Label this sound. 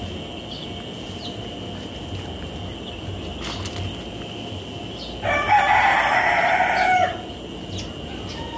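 rooster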